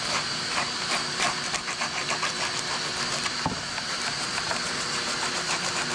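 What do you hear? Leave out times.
Shop vacuum running steadily, overlaid by quick, regular rasping strokes of a hand sanding pad with 40-grit paper scrubbing the rough edges of cured fiberglass.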